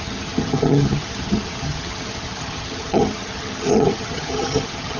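Plastic Lego bricks of a small puzzle box being handled: a soft rubbing sound about a second in, a sharp click about three seconds in, and another short rub about four seconds in.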